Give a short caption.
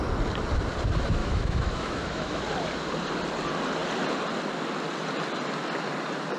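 Wind buffeting the microphone over the wash of small waves in shallow water.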